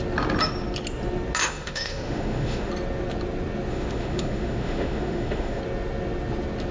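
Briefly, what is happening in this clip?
Light metallic clinks and taps of small steel tools being handled at a drill press, a drill bit taken from the chuck and a tap fitted, coming in scattered clusters over a faint steady hum.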